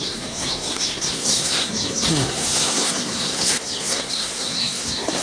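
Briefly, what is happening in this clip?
A small bird singing a long, rapid run of repeated high, falling notes, over rustling and crunching steps through dry undergrowth.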